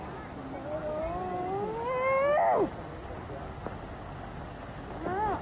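An animal calling: one long drawn-out call that rises steadily in pitch for about two seconds and breaks off sharply, then a short call near the end.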